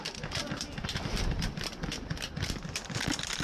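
Footsteps crunching through dry leaves and twigs, with a constant crackle of snapping brush. Near the end the steps grow heavier, about three a second.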